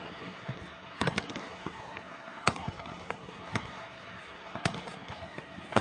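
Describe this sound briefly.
Fireworks display.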